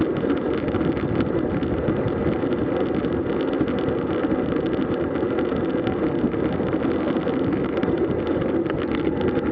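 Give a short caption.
Steady rush of riding at speed: wind buffeting the microphone with tyre and road noise, unbroken and loud throughout.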